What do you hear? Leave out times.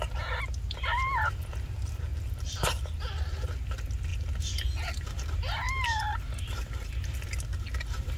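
Newborn kittens mewing.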